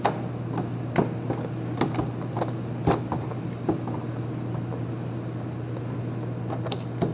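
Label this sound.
playing cards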